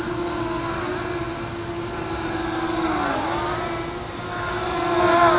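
Parrot Anafi quadcopter's propellers humming faintly in flight, one steady note with overtones. The pitch dips briefly about three seconds in and again near the end, where the hum grows louder as the drone manoeuvres.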